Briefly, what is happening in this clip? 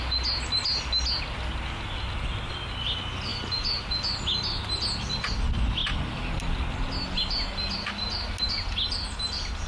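Birds singing, with short high chirps and several quick runs of repeated high notes, over a steady low rumble.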